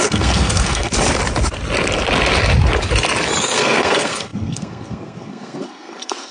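Nylon tent fabric and its carry bag rustling and crinkling as they are handled, with a few light knocks. The sound drops to faint handling noise about four and a half seconds in.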